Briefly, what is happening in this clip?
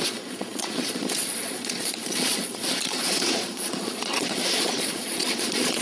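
Handling noise of a running camcorder being carried in a bag: bag fabric rustling over the microphone.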